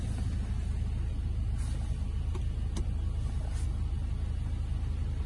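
Ford Ranger 2.2 TDCi four-cylinder diesel engine idling steadily, heard from inside the cab as a low rumble, with a couple of faint clicks midway.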